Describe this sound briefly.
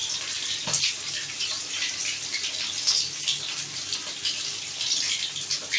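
Coated chicken drumsticks deep-frying in hot oil: a steady sizzle dotted with quick crackles and pops.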